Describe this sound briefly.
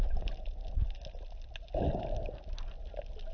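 Water moving and bubbling around an action camera held underwater just below the surface, with a steady low rumble.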